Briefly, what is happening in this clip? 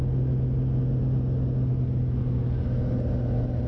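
A floatplane's engine and propeller droning steadily, heard from inside the cabin.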